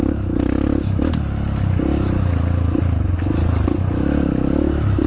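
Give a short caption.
Honda CRF150L's single-cylinder four-stroke engine running at low revs as the bike picks its way along a rough trail, the throttle opening and closing. Scraping from brush against the bike and rattling from bumps come through over it.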